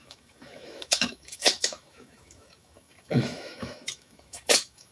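Boiled crawfish being cracked, peeled and eaten: several sharp snaps of shell between stretches of wet chewing.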